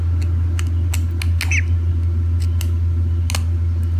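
Tweezers picking and snapping small pieces of shell off a hatching duck egg: a run of sharp little clicks at uneven intervals, with a short peep from the duckling inside about two seconds in. A steady low hum runs underneath.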